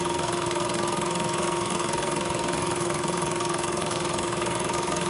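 Steady mechanical hum with hiss: two fixed tones over an even noise, unchanging throughout.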